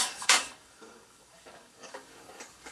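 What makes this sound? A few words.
hard objects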